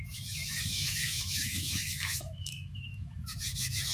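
A hand rubbing maida flour into the carved letters of a stone inscription pillar to make the writing readable: a dry scrubbing rasp that pauses briefly about three seconds in, then starts again.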